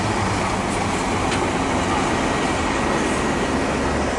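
Fire engines driving past, their heavy engines running with a steady low drone.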